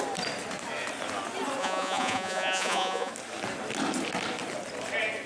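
A basketball bouncing on a gym's hardwood floor during play, a handful of sharp, irregular thuds with the loudest near the end, echoing in the hall. Spectators' voices chatter faintly underneath.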